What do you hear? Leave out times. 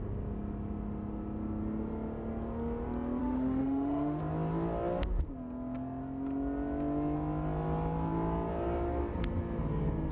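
BMW E46 M3 CSL's 3.2-litre straight-six at speed, heard from inside the cabin. The engine note climbs and falls as the driver works the throttle, with several sharp breaks in pitch at gear changes.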